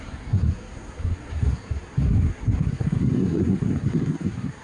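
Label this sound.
wind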